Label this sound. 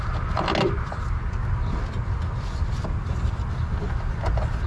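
ratchet wrench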